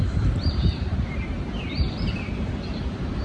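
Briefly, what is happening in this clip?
Northern cardinal singing.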